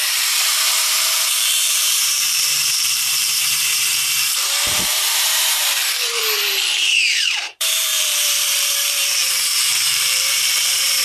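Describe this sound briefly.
Angle grinder with a thin cut-off wheel grinding through an exhaust manifold flange beside a broken stud, slicing a slot so the stud can be freed.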